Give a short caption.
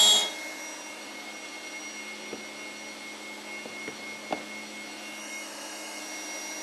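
Table-mounted router with a 6 mm straight bit cutting spline slots through the mitred corners of a wooden box.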